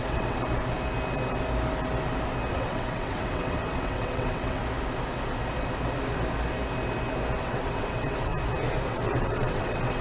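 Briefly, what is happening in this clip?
Steady hum and air noise of running machinery and ventilation in a filament production workshop, with a few faint steady whining tones over it.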